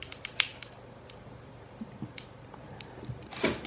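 Play-Doh being pushed back into its plastic tub by hand: scattered soft clicks and taps of fingers and container, with a louder rustle near the end. A few faint, short, high squeaks come about halfway through.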